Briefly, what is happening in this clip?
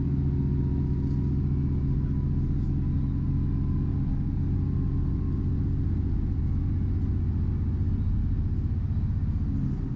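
Diesel railcar running on the line, with its engine hum and the rumble of the wheels on the rails heard from inside the car.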